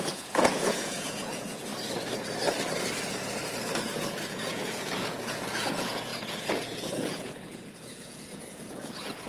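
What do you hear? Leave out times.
Radio-controlled monster trucks racing on dirt: motors running and tyres churning.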